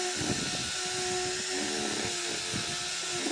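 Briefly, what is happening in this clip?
A power tool running steadily, with a strong hiss and a faint humming tone that wavers in and out.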